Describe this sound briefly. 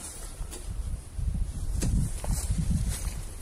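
Gloved hands scooping and crumbling soil in a planting hole: faint rustling and soft thuds, with a few sharper clicks.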